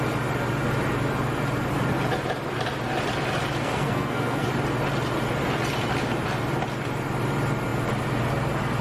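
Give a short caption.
Steady restaurant background noise: a loud low hum under a constant rushing hiss, with no clear single event.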